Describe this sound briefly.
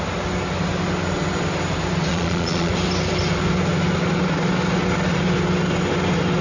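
Loram rail grinder train approaching and passing at walking pace.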